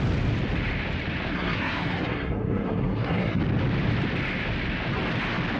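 Loud, continuous noise of a building explosion and fire, easing briefly about two and a half seconds in.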